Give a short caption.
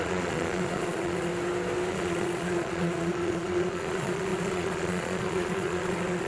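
A Claas self-propelled forage harvester and a Case Puma 185 tractor running while chopping grass silage.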